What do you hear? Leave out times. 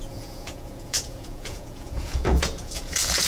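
Trading cards and packs being handled on a table.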